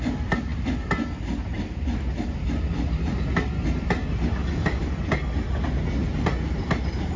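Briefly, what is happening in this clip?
Heritage passenger coaches rolling past at close range, their wheels clicking in a steady rhythm over the rail joints over a heavy rumble.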